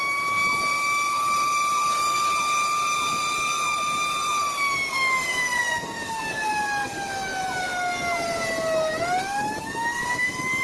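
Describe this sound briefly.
Fire engine siren wailing, heard from inside the engine's cab over road and engine noise.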